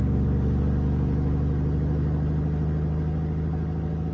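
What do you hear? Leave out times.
Semi truck's diesel engine under load as the truck accelerates, heard from inside the cab, its pitch slowly rising.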